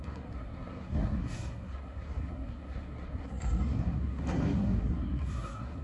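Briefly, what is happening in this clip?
Mack LR front-loader garbage truck working its hydraulic arms to dump a container over the cab. Its engine revs under load, with a whine that rises and falls, and sharp bangs come from the container.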